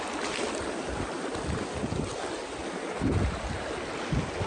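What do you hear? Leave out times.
Steady rush of stream water flowing.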